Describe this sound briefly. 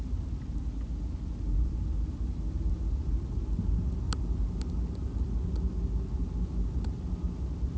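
Engine and road rumble heard from inside a moving vehicle's cab.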